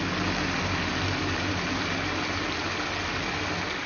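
A steady low hum with an even hiss over it, the running background noise around a cooking pot on the stove, with a light knock right at the start.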